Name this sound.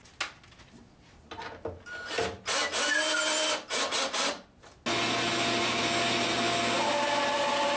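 bandsaw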